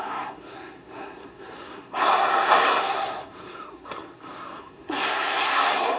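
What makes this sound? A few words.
breathing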